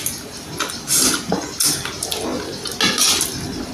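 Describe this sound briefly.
Close-up eating sounds: a spoon clicking against a ceramic soup bowl, with chewing and slurping of macaroni soup. Irregular short clicks and brief wet sounds.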